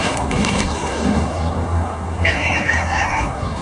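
A domestic cat gives one faint, wavering meow about a second long, starting just past the middle.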